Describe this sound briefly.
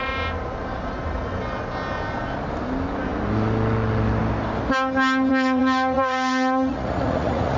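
Heavy trucks rolling slowly past with their diesel engines running.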